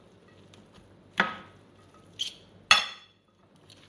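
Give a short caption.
Utensils clinking against a glass mixing bowl while noodles and vegetables are tossed together, about seven separate clinks at uneven intervals, each ringing briefly.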